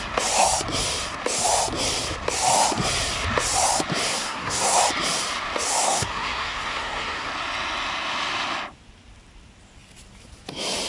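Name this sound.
air pump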